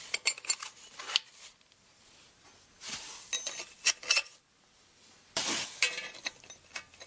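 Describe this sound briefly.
Metal carburettor intake trumpets being handled and pushed into the air box: a scatter of sharp clinks and rattles in several bursts.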